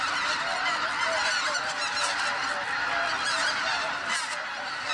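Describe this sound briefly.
A huge flock of wild geese honking, a dense, unbroken chorus of many overlapping calls from birds flying up and circling over their roosting lake.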